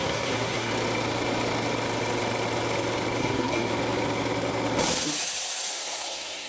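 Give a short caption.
Craftsman 5-horsepower 20-gallon air compressor running with a steady hum.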